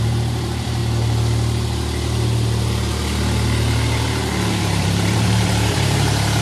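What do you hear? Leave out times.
Swaraj 834 XM tractor's three-cylinder diesel engine running hard under load as the tractor churns in deep mud, trying to pull free.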